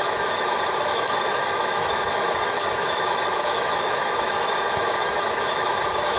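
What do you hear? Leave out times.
Servonaut sound module in a 1/14-scale Volvo FH16 RC truck playing a steady truck diesel idle through its small speaker, with a few faint sharp ticks scattered through it.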